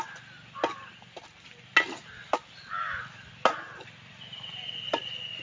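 A metal ladle clinking and scraping against a large metal cooking bowl as food is stirred over a wood fire, a sharp clink about once a second.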